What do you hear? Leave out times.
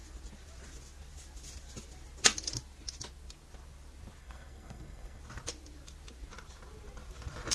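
Fluted pastry wheel cutting rolled-out dough on a stone countertop: quiet rolling and scraping with a few scattered sharp clicks.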